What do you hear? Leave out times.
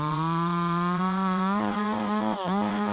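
Stihl 044 two-stroke chainsaw revved up and down again and again.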